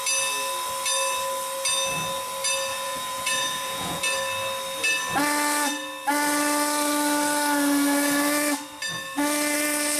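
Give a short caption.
Norfolk and Western 475's steam whistle blowing a string of long and short blasts, with steam hiss.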